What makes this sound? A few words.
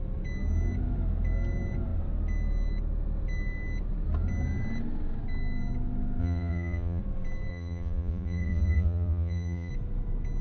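reversing alarm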